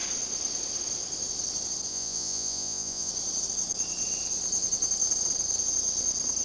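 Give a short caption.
Tropical night insect chorus: a steady, high, continuous trilling.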